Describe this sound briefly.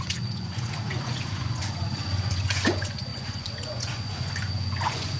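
Water splashing and sloshing in a plastic basin as a hand stirs live carp and catfish and the fish thrash.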